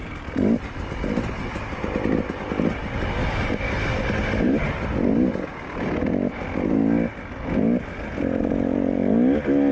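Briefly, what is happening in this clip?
KTM 300 TPI two-stroke enduro bike engine heard on board, revving up and down in short, repeated bursts of throttle while riding rough, rutted ground.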